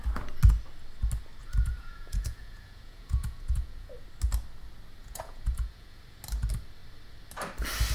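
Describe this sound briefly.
Computer keyboard keystrokes and clicks, scattered and irregular.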